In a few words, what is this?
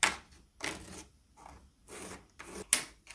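scraping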